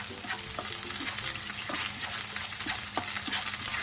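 Sauce with chopped spring onion and parsley sizzling in a frying pan while a spatula stirs it, with scattered light clicks of the spatula against the pan.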